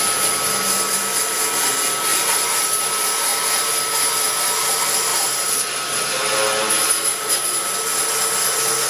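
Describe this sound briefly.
Band saw running and cutting through a thick square block of wood: a steady high machine whine with the rasp of the blade in the wood.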